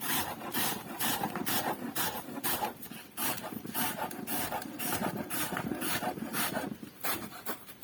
Sound effects > Other
Dicing Apples
Quickly dicing apple on a chopping board Tbh it also sounds like wild scraping...
chop, vegetable, slice, kitchen, slicing, apple, chopping, dicing, scrape, cut, knife, cutting